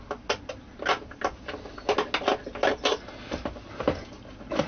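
Irregular sharp clicks and clinks of a small screwdriver and screws against the plastic case of a Hubsan H501S transmitter as its back screws are undone and the back cover is lifted off.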